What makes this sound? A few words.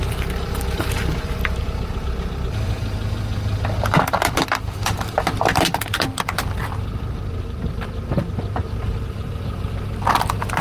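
car tyre crushing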